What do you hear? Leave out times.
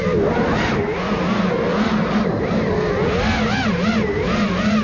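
Brushless motors of an iFlight Nazgul Evoque F5 HD five-inch FPV quadcopter whining, heard from the camera on the quad, the pitch swooping up and down rapidly as the throttle is worked through dives and turns, over a steady rush of air.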